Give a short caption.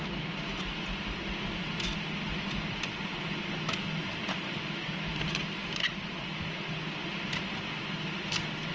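Long fingernails tapping on the plastic underside of an Acer laptop: scattered sharp clicks at irregular intervals, some in quick pairs, over a steady background hum and hiss.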